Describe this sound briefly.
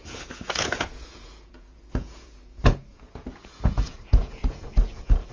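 Hands kneading a yeast dough on a wooden worktop.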